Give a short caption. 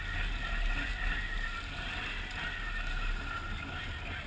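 Snorkeled Can-Am Outlander ATV's V-twin engine running steadily as the machine wades through deep water, with water sloshing around it.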